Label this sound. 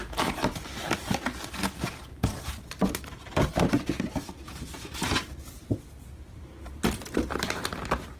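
tissue paper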